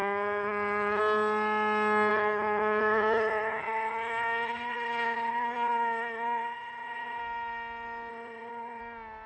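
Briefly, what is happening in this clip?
Electric motor and 6-inch propeller of a small foam flying-wing RC plane running at full throttle: a high, steady whine that climbs as it spools up at launch.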